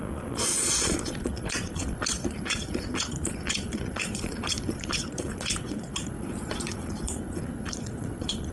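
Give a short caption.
Close-miked person chewing food.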